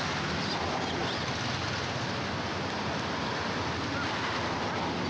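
Steady rushing background noise with a low hum underneath, without distinct events.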